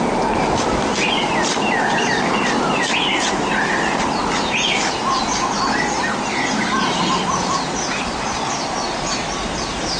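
Birds chirping and singing, many short calls one after another, over a steady background hiss.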